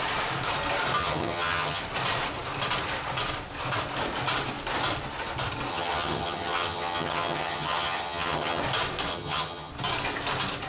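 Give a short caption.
Sticker labeling machine running: a steady clatter of mechanical clicks and knocks, with a faint high whine over the first part.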